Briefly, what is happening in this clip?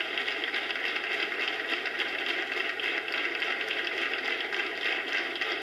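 Audience applauding steadily and unbroken, played back through a screen's speaker.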